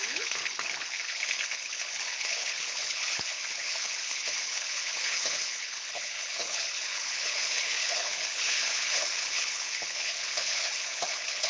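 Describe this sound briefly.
Blended shallot, garlic and ginger paste sizzling steadily in hot oil in a metal wok with whole spices, while it is stirred with a slotted metal spatula.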